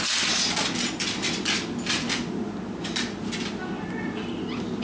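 Dog's claws clicking irregularly on a tile floor as a beagle trots across it.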